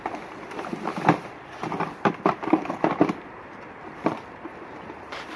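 Hands rummaging through a drawer of small cardboard boxes and plastic bags: a quick run of knocks, clicks and crinkles over the first three seconds or so, and one more knock about four seconds in.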